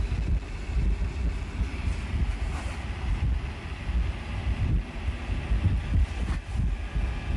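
Subwoofer powered by a Class D amplifier playing loud, deep bass that swells and dips unevenly.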